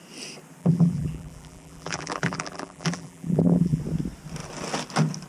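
A camp stove set down on a tailgate with a knock about a second in, then the crinkling and rustling of a foil meal pouch being handled, with another heavier knock partway through.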